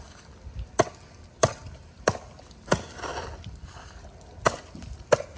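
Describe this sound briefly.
A hoe chopping into wet soil and mud.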